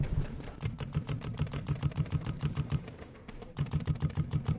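A paintball marker firing in rapid strings, about ten shots a second, in two long bursts with a short pause about three seconds in. A low thump comes right at the start.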